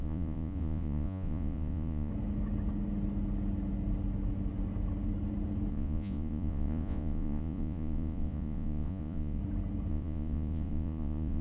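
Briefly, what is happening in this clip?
Semi truck's diesel engine and tyres droning steadily at highway cruising speed, heard from inside the cab, with two steady low hum tones.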